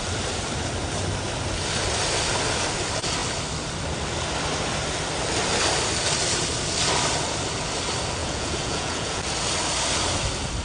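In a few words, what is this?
sea waves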